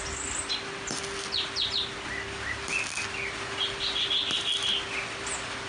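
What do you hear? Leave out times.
Small birds chirping, with short crackling bursts from a stick-welding electrode arcing on thin round metal pipe.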